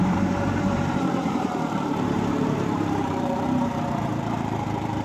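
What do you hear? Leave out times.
1967 Evinrude Fastwin 18 hp two-cylinder two-stroke outboard motor running steadily with the boat under way.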